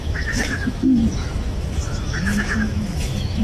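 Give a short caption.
Small birds chirping in short bursts around a pond.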